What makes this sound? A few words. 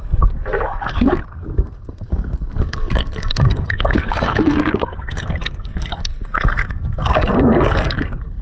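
underwater bubbles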